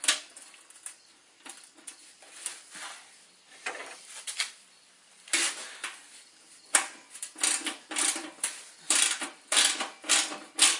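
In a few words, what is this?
wrench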